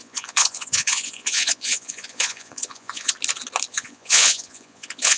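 Shiny gift wrap crinkling and tearing as hands pull a package open, in quick irregular rustles, the loudest about four seconds in.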